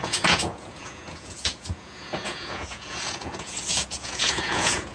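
Paper and cardboard handling: a large paper poster and an LP sleeve rustling and crinkling, with a sharp snap about half a second in and a longer stretch of rustling near the end.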